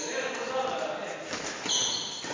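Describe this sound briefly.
Doubles badminton rally: sharp racket strikes on the shuttlecock and short high squeaks of sports shoes on the wooden hall floor, with players' voices.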